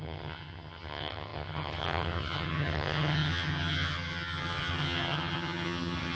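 Crop-spraying plane flying low overhead. Its engine and propeller grow louder, peak about three and a half to four and a half seconds in, then drop in pitch as it passes over and moves away.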